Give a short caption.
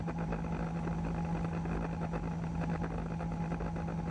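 John Deere 9600 combine running steadily at working speed while its unloading auger pours soybeans into a grain trailer: a loud, even mechanical drone with a constant low hum that does not change in pace.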